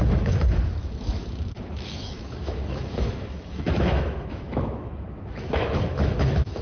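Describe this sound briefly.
BMX bike's tyres knocking and bouncing on concrete steps as the rider hops the bike, about half a dozen separate thuds at irregular spacing.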